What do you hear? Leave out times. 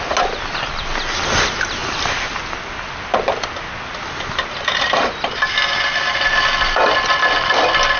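Sharp clinks and knocks of metal camp cookware, with food sizzling.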